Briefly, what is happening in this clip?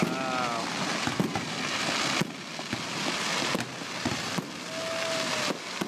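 Fireworks at close range: dense, continuous crackling from fountain and comet effects, broken by many sharp bangs.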